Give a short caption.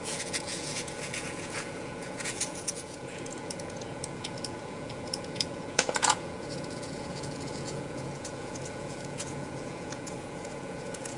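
Hands handling craft material at a table: light rustling, scratching and small ticks as a brown sheet is folded and pressed around a disc and glued with a hot glue gun.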